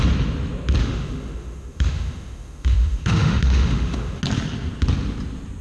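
Volleyballs being hit and bouncing on a sports-hall floor: a string of sharp slaps and thuds, each echoing in the hall.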